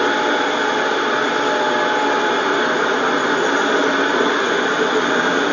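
Steady noise of model trains running on a large model railroad layout.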